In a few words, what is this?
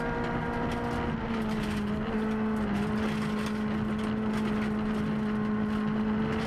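rally car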